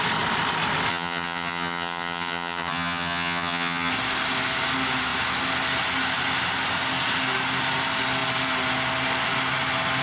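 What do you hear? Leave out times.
A tractor engine runs under load, driving a Taarup trailed forage harvester that chops grass and blows it into a trailer.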